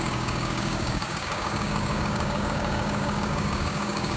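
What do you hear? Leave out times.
John Deere 4955 tractor's six-cylinder turbo diesel idling steadily.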